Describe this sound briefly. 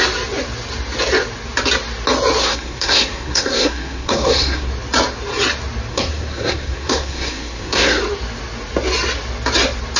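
Corned beef frying in oil with garlic and onion in a metal wok, sizzling steadily, while a metal utensil stirs and scrapes against the pan with frequent clinks.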